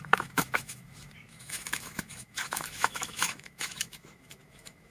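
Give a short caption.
Paper and cardstock being handled: rustling and light tapping as a folded card is opened and a page of the project file is turned, coming and going with quiet gaps between.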